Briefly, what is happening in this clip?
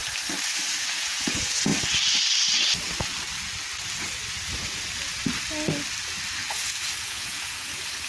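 Beef sizzling on a steel barrel-stove griddle, with metal tongs clicking and scraping against the plate as the meat is stirred.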